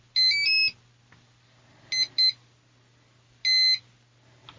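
Brushless ESC power-on and arming tones played through the Sunnysky V2216-15 motor's windings: three quick rising notes, then two short beeps, then one longer beep, signalling that the speed controller has powered up and armed.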